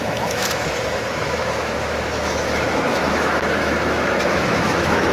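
Steady outdoor background hiss with a faint low hum under it, and one sharp click about three and a half seconds in.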